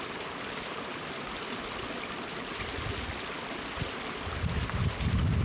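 Steady rushing of a mountain stream, with low rumbles coming and going in the last seconds.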